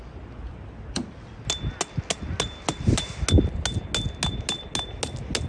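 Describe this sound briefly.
Tent peg being driven into gravel with a peg hammer: a single knock.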